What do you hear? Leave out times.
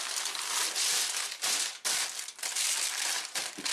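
Aluminium foil crinkling and crumpling as it is folded over and pressed down by hand, nearly continuous with a few brief pauses.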